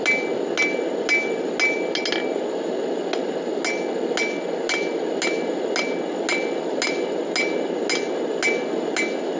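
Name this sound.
hammer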